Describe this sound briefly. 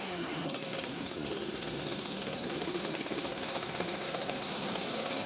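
Yamaha RX-King two-stroke single-cylinder engine running through a handmade stainless racing expansion-chamber exhaust, blipped in quick revs that rise sharply and fall back. There are three bursts of blips, with steady idling between them.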